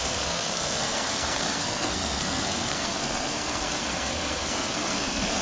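River water rushing steadily over a low concrete weir, a constant, even rush.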